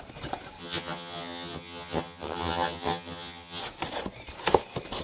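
Irregular taps, clicks and rustling of objects being handled close to the microphone, with a sharper knock near the end.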